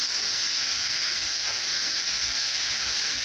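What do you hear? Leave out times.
Steady rain falling, an even hiss with no thunder heard.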